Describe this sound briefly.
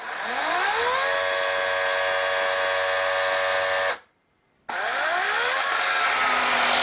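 Lynxx 40-volt brushless battery chainsaw triggered in five bursts: two short blips and three longer runs. Each run winds quickly up in pitch to a steady high whine and stops suddenly. The last run is rougher, with the chain cutting into pallet wood.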